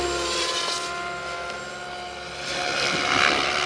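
Radio-controlled helicopter flying, its rotor and motor giving a steady whine with a rush of blade noise, growing louder about three seconds in as it comes closer.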